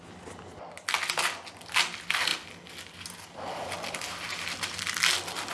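Termite-eaten wooden chair rail crunching and crumbling as a gloved hand crushes it, in irregular crackles starting about a second in; the wood is hollowed and rotten from termite damage.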